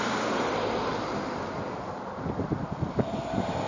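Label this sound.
road traffic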